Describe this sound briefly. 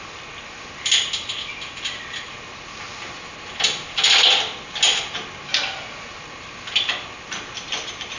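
Metal chain and hanging hook clinking and rattling in irregular bursts of sharp clicks while a long LED shop light is hung from the chain and adjusted by hand.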